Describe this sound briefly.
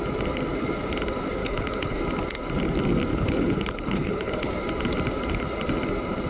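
A bicycle's knobby tyre rolling over snow-covered lake ice, mixed with wind buffeting the bike-mounted camera's microphone. A steady faint hum sits on top.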